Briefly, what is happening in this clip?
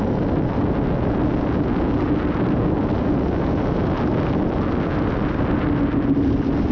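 Gen 5 Kawasaki ZX-10R's inline-four engine running at a steady high cruising speed, a held drone that creeps up in pitch and eases off slightly, under a heavy rush of wind.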